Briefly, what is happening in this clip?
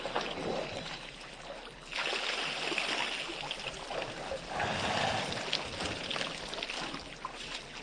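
Irregular splashing and sloshing of water as African elephants drink at a waterhole.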